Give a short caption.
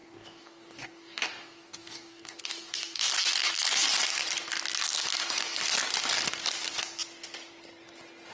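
Foil wrapper of an Upper Deck Artifacts hockey card pack being torn open and crinkled.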